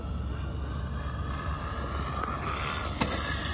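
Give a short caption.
Electric drive motor and gears of a 2S LiPo-powered radio-controlled truck whining, the pitch rising and falling as the throttle changes while it crosses grass and climbs a concrete slope. A steady low rumble runs underneath.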